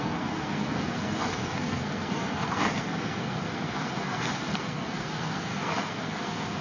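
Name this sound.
ambient noise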